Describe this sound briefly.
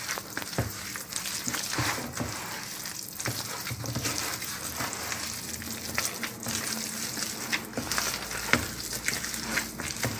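A gloved hand kneading flour into a wet, oily dough in a plastic bowl.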